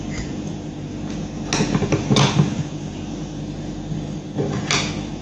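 Sharp clicks and knocks as a small brass barrel bolt on a clear acrylic box is worked, three of them louder, near 1.5, 2.2 and 4.5 seconds in, over a steady low hum.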